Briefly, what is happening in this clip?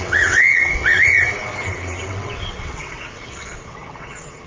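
Fairy pitta calling.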